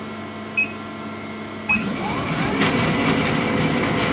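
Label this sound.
laser cutter table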